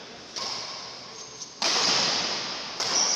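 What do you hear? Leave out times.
Badminton rally.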